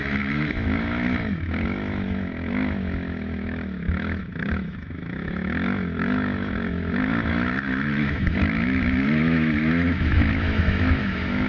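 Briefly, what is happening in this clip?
ATV (quad bike) engine revving up and down as it is ridden, its pitch rising and falling with the throttle.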